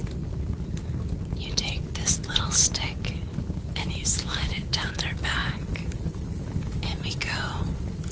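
Soft whispering in short phrases, starting about one and a half seconds in and pausing before a last phrase near the end, over a low steady background hum.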